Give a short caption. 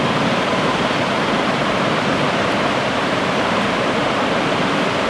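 Steady, even hiss of background noise.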